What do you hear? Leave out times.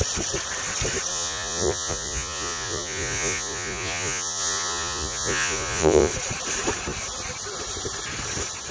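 A John Deere 4430's six-cylinder diesel runs at a distance while it pulls a Vermeer round baler. It sits under a steady hiss and frequent low bumps from wind or handling on the microphone.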